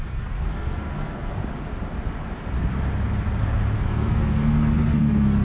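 Ford Bronco driving, with a steady low rumble of engine and road noise; a flat engine hum comes through about halfway in, and rougher buffeting noise starts near the end.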